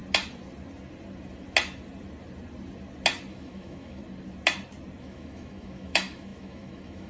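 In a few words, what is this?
metronome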